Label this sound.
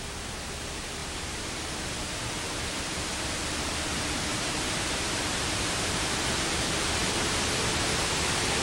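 race cars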